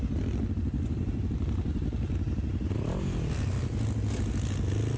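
Sport quad (ATV) engine running at low revs, with a short rev about three seconds in.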